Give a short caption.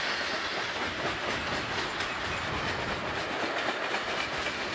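Freight train cars rolling past at speed close to the track: a steady noise of steel wheels on rail with repeated clicking of wheels over the rail joints.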